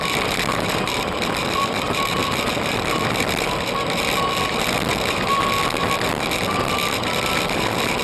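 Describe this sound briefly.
Steady road and engine noise of a moving car, as heard from inside the cabin, with small rattles. A faint short high tone comes and goes several times.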